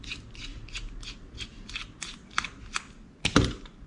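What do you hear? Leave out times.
A precision screwdriver working at a small cap on a Shimano SLX BFS baitcasting reel.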